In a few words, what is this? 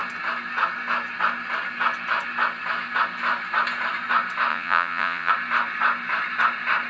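model train sound decoder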